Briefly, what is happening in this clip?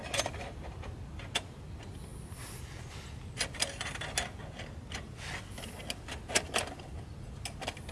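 Knife work: irregular sharp clicks and short scrapes.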